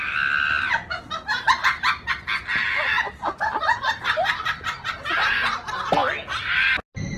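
A person laughing hard in quick, stuttering bursts, mixed with harsh bird calls. The sound cuts off abruptly near the end.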